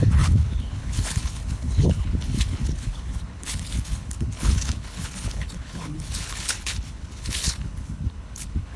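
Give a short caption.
Handling noise and rustling close to a phone's microphone.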